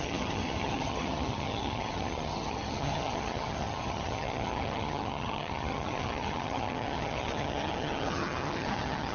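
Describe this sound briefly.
Road traffic: several motor vehicles pass one after another, each swelling and fading.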